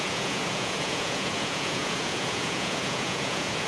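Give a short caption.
Heavy rain pouring steadily onto wet pavement and splashing into standing water, an even hiss without lulls.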